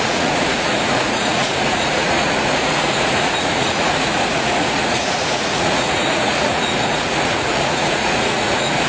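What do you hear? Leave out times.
Steady din of container-production machinery on a factory floor.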